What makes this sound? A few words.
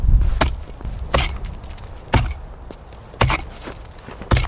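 axe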